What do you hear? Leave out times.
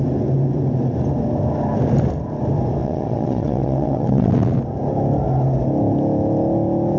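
2018 Camaro SS 1LE's 6.2-litre V8 driven hard on track, heard from inside the cabin and muffled.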